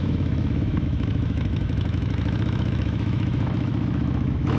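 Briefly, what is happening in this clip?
Harley-Davidson Sportster 1200's air-cooled V-twin engine running steadily as the bike rides along with a pack of other motorcycles.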